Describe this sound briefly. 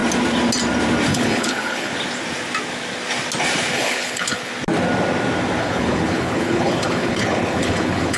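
Hands and tools working metal parts on a turbocharger in an engine bay: a few scattered sharp metallic clicks and clinks.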